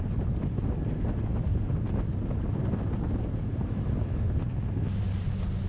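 Outboard motor on a small inflatable boat running steadily under way, a low even hum beneath heavy wind buffeting on the microphone and the rush of choppy water. The hiss turns brighter about five seconds in.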